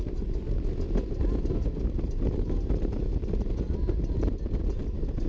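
Touring motorcycle riding at highway speed, heard from a camera mounted on the bike: a loud, steady rumble of engine and wind.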